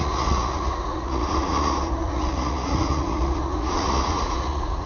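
Home-built quadcopter's propellers and motors buzzing in flight at a distance, a steady drone whose pitch wavers slightly as it manoeuvres.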